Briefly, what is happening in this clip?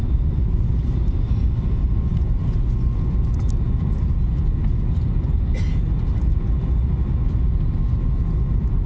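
Steady low rumble inside the passenger cabin of an Italo Alstom AGV (ETR 575) high-speed train running at speed, with a faint steady whine above it.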